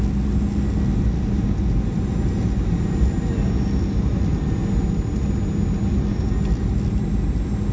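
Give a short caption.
Jet airliner cabin noise during the descent to landing: a loud, steady rumble of the turbofan engines and rushing air, heard inside the cabin from a window seat beside the wing-mounted engine, with a steady low hum underneath.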